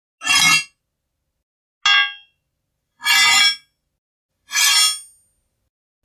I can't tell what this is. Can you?
Sound effects > Objects / House appliances
custom ufotable inspired excalibur or demon slayer sword slide ring 08272025
a heavy long sword slide with ringout inspired fate/stay night and demon slayer. I use a crowbar sliding on a big crowbar and a brass metal pipe stick slide against a metal crowbar.
fight, weapon, blade, unsheath, duel, big, metallic, longsword, heavy, scrape, slide, anime, battle, staynight, fate, yasomasa, slayer, crowbar, fighting, combat, excalibur, sword, melee, unsheathed, medieval, metal, koyama, draw, attack, demon